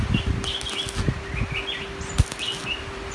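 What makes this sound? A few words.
arc welder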